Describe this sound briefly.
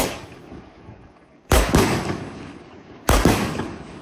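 A multi-shot consumer firework cake firing shot after shot.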